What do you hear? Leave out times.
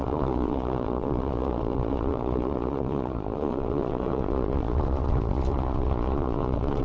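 Fat bike in motion: a steady rush of rolling tyre and wind noise with a low, even hum.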